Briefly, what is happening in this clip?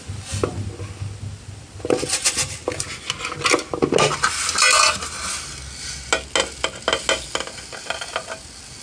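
Plastic lids and containers being handled: hard plastic clicks, knocks and rattling as shaped covers and a tub are lifted off plastic trays.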